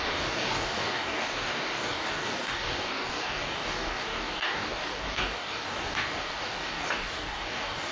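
Kitchen knife chopping a red onion on a wooden cutting board: five sharp knocks of the blade hitting the board, unevenly spaced, bunched in the second half, over a steady hiss.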